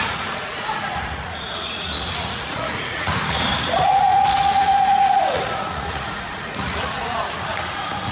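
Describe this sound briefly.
Volleyball rally: a volleyball struck by hands and arms in sharp, scattered smacks, with players' voices calling in between, in a large echoing gym.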